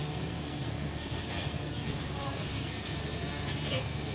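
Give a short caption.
Fire apparatus diesel engine running steadily at a constant speed, driving the aerial ladder's hydraulics while the ladder is worked. Faint voices and occasional small clicks sound over the engine.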